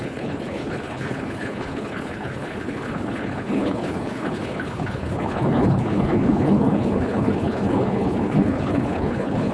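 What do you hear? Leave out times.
Heavy thunderstorm rain pouring, made louder by roof runoff draining at the corner of a house.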